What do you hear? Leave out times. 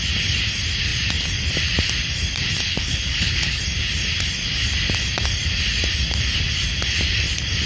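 Steady outdoor ambience: a dense, high, insect-like chorus over a low rumble.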